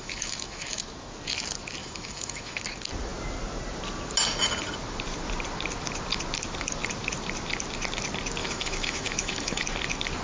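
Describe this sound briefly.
Exotic Shorthair cat chewing dried fish: quick crisp crunches and bites, thinning out later.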